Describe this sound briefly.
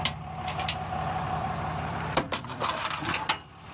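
Pickup truck engine idling steadily.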